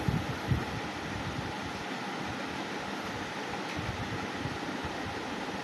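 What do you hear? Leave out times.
Steady mechanical background noise of a workshop, like a fan or air-conditioning unit running.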